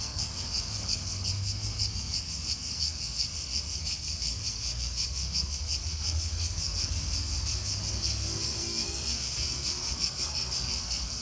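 A chorus of cicadas buzzing steadily in a fast, even pulse, over a low rumble.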